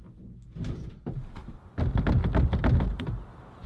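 Metal lever handle on a locked wooden shed door being worked: a few light clicks, then about two seconds in a burst of rattling and thunking as the door is pulled against its frame and holds.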